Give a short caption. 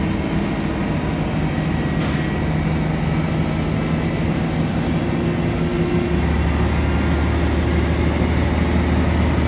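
Scania L113CRL city bus heard from inside the passenger cabin while driving: its rear-mounted engine gives a steady low drone under road noise.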